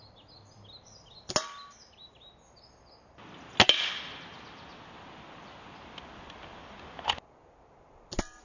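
Sharp cracks from a spring-piston airsoft rifle made of 3D-printed PLA firing BBs, four in all, with BBs striking aluminium cans. The loudest crack comes a little over three and a half seconds in and rings briefly.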